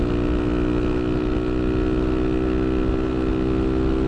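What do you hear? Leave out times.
Motorcycle engine accelerating through the gears.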